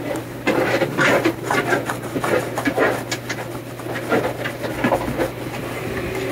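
Thick suede protective glove stroking and rubbing a cat's fur: faint, irregular scratchy rustling with soft clicks that thin out near the end, over a steady low hum.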